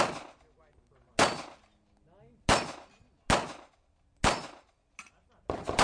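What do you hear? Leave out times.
Gunshots fired at steel plate targets, each hit ringing with a metallic clang.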